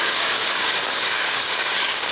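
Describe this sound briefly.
Thin slices of raw potato sizzling in hot olive oil in a frying pan: a steady, even hiss.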